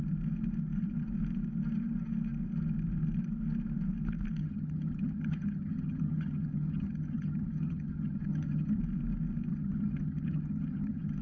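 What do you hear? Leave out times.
Steady, muffled rumble of wind and tyre noise on the microphone of a camera riding on a mountain bike as it rolls along an asphalt lane. There are no breaks or strong changes.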